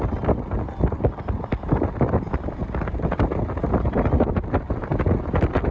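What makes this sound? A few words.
wind noise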